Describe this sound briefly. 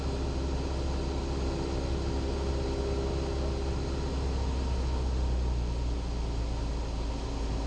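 Light single-engine propeller airplane's engine and propeller running steadily, heard from inside the cockpit, with a droning engine note over a low rumble.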